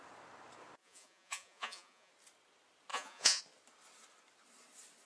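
A few light clicks and taps of an object being handled in the hands, the loudest about three seconds in, over faint room hiss.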